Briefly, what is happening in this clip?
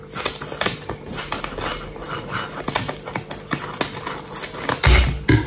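Plastic snack packaging crinkling and rustling as it is cut open with scissors and torn apart, with scattered small clicks.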